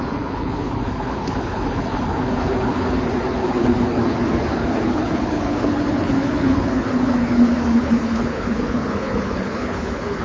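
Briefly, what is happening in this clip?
Montreal Metro rubber-tyred train approaching and pulling into the station.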